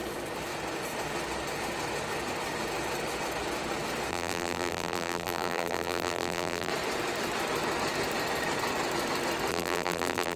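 TOS FA4V vertical milling machine running its knee in vertical power feed: a steady mechanical running sound from the feed drive.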